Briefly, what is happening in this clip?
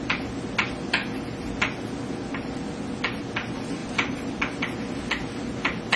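Chalk tapping and clicking against a blackboard while writing and drawing.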